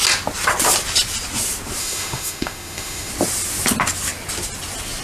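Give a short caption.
Paper rustling as a picture book's large page is turned by hand.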